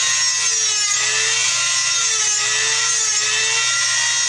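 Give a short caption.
Handheld high-speed rotary tool running with a steady whine, its pitch dipping briefly several times as it bites into a fitting on the PEX line, cutting to weaken the stubborn fitting so it can be taken off.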